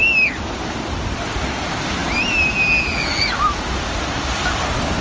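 Sea surf breaking and washing onto the shore, with wind rumbling on the microphone. Two high cries ring out over the surf: a short one about half a second in, then a longer held one around two and a half seconds in.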